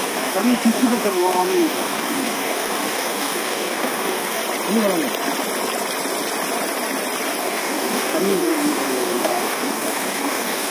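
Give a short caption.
Steady rushing noise of running water, with faint voices in the background.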